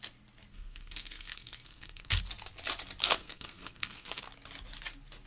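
Foil wrapper of a Panini Diamond Kings baseball card pack being torn open and crinkled in the hands: a run of sharp crackles, loudest in the middle, thinning to faint ticks near the end as the cards come out.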